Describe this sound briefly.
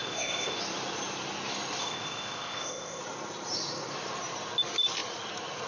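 Outdoor ambience: a steady background hiss with faint bird and insect sounds.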